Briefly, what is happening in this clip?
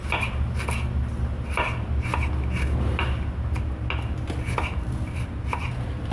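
Chef's knife slicing garlic cloves on a wooden cutting board.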